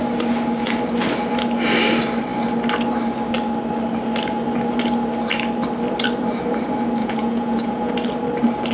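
A person chewing a mouthful of fried chicken sandwich with the mouth closed: irregular wet smacking clicks, roughly one or two a second, over a faint steady hum. A brief soft hiss comes about one and a half seconds in.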